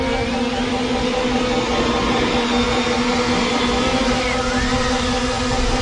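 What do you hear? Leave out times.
Small quadcopter drone (DJI Mini 3 Pro) hovering close by.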